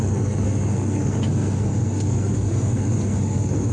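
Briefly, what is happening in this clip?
Steady drone of an ATR 72-500's Pratt & Whitney PW127 turboprops and propellers, heard inside the cabin during the climb after takeoff. A strong, even low hum, with a thin steady high whine above it.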